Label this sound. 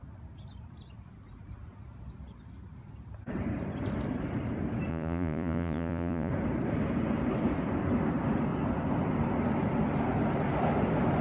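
train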